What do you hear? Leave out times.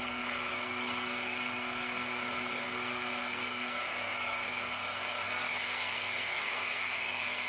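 Electric drill running steadily, spinning a Land Rover 2.25-litre diesel injector needle inside its nozzle body to lap the seat with toothpaste.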